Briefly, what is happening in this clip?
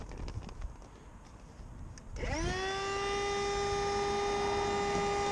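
A few clicks and knocks.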